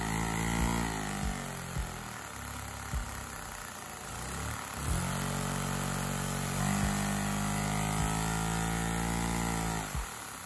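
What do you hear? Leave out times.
Single-cylinder LEGO vacuum engine running on suction from a vacuum hose, a fast mechanical chatter whose pitch rises and falls as it speeds up and slows down.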